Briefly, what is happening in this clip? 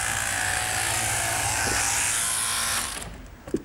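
Electric sheep-shearing handpiece running, its comb and cutter buzzing steadily as it cuts through the fleece on a long blow.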